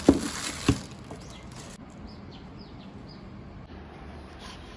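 Two sharp knocks in the first second. Then faint room tone with a few short, high, falling bird chirps, four of them close together just after the knocks.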